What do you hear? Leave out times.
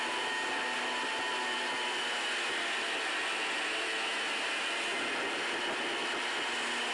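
Steady road, tyre and engine noise inside a car cruising at motorway speed, with faint tones that drift slowly up and down in pitch.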